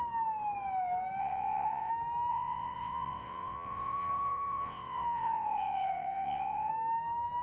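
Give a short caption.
Fire engine siren wailing.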